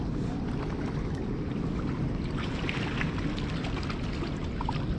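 Steady rush of water below a dam spillway: an even, low rumble with no breaks.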